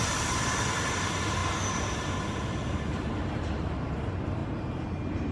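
Nagano Electric Railway 3500-series electric train pulling slowly into an underground station platform, with a steady low rumble. A hiss and a high brake squeal start suddenly at the beginning and fade over the next few seconds.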